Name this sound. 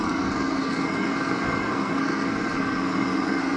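RC truck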